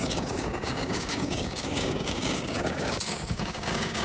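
A steady rushing, rumbling noise with no clear pitch, its low part changing about three seconds in.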